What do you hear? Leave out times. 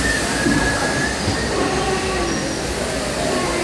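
Passenger train coaches heard from on board as they run into a station.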